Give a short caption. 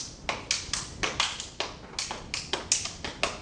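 Step dancing.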